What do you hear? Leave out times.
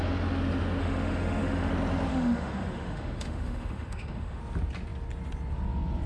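Bobcat T300 compact track loader's diesel engine running steadily with a high whine above the engine hum.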